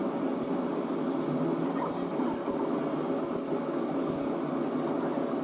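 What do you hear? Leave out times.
Laser cutter running as it cuts a wooden sheet: a steady machine hum and whir at an even level.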